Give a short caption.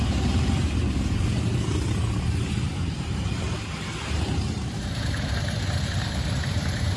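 Many motorcycles riding past in a procession, mostly Harley-Davidson V-twin cruisers, their engines making a steady, low, loud sound.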